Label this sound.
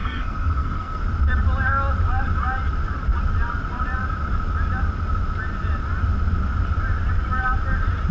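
wind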